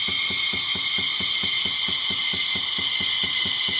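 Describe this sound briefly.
The steam wand of a KitchenAid Artisan 5KES6503 espresso machine is frothing milk in a glass with a steady, loud hiss. Underneath the hiss is a fast, even pulsing from the machine's pump.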